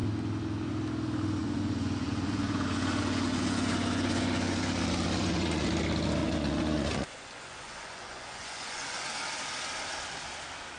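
A nearby motor vehicle engine running steadily, a loud low hum that swells slightly and then cuts off abruptly about seven and a half seconds in. A much softer, steady rumble follows.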